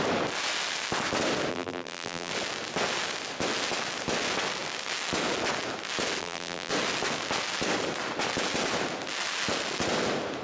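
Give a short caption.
Two Bonfireworks Dragon Balls firework cakes (16 shots each) firing.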